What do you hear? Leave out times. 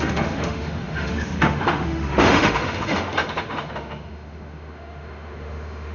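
Caterpillar hydraulic excavator's diesel engine running while the boom and bucket are worked.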